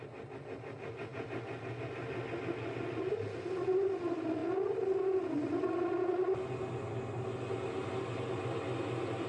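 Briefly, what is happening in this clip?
Boxford metal lathe running.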